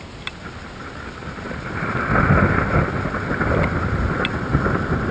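Thunder rolling in a thunderstorm: a deep rumble that builds about two seconds in and rumbles on unevenly, with a few sharp ticks.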